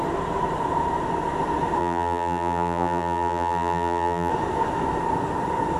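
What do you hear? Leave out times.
Singapore MRT train running between stations, heard from inside the passenger car.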